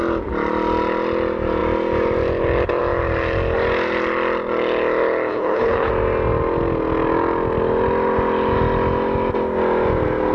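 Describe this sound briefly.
V8 engine of a swapped off-road 4x4 revving hard.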